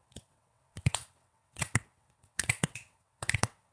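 A person attempting double finger snaps: four quick pairs of snaps, about a second apart, after a faint first click.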